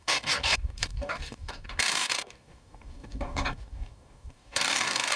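A large white oak log being rolled over on a portable sawmill's steel bed with a log-turning tool: irregular knocks, scrapes and ratcheting of wood and metal, with low thuds as the log shifts and two longer scraping stretches, one about halfway through and one near the end.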